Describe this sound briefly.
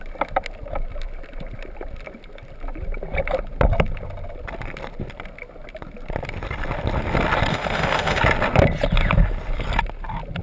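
Muffled underwater noise heard through a camera housing: water moving and rushing past, with scattered light knocks.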